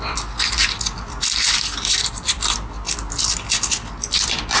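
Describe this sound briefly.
Paper cocktail umbrella crinkling and rustling in spells as it is unfolded by hand.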